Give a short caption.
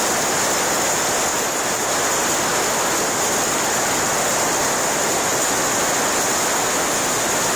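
Heavy hail falling: a steady, dense rush of hailstones striking gravel and the plastic sheeting of greenhouses, with no let-up.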